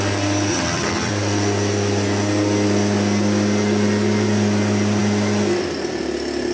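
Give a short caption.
Two-stroke engine of a backpack motorized mist blower running at high speed while blowing disinfectant mist. Its engine speed drops and climbs back up again a few times.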